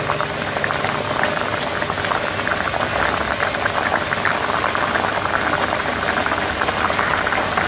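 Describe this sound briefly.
Pork belly and whole boiled eggs boiling in a dark soy-and-sugar braising liquid in a wide pan. The liquid bubbles steadily with a constant crackle of small popping bubbles.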